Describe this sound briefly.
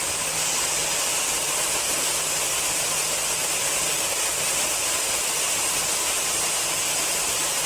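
Row of cold spark machines firing their spark fountains with a loud, steady hissing rush.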